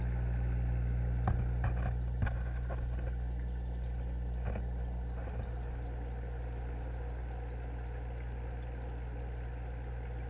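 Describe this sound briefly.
Steady machinery hum with several low steady tones, heard underwater through the camera housing in a fish tank.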